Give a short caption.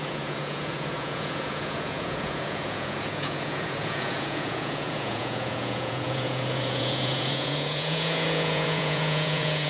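Super Farm pulling tractor's turbocharged diesel engine running at the line.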